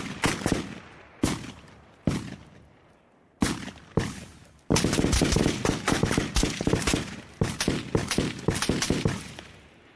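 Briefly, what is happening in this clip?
AK-47 assault rifle firing on full automatic.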